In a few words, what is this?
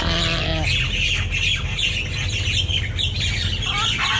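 sheep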